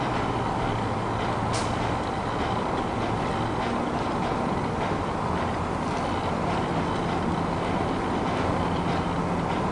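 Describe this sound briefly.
Steady low rumble of distant vehicle traffic, with a few faint clicks.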